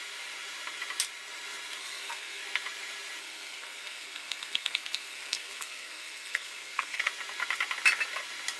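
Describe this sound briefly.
Wooden spatula stirring instant noodles in a stainless steel pot, with irregular taps and scrapes against the pot over a steady hiss.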